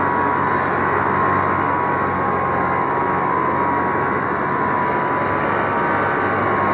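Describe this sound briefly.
1969 Polaris Mustang snowmobile's 372 cc JLO two-stroke engine running steadily under way at an even cruising speed, with only slight rises and falls in pitch.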